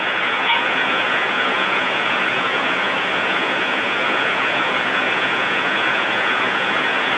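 Steady hiss of an open voice communications loop during a pause between calls, cut off sharply above the upper voice range as a radio channel is. A faint click comes about half a second in.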